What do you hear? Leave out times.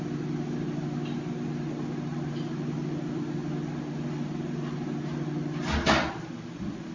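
Microwave oven being started and run: a sharp knock, two short keypad beeps.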